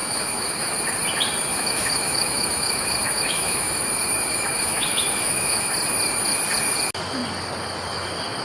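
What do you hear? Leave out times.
Steady chorus of forest insects, several trilling at different high pitches.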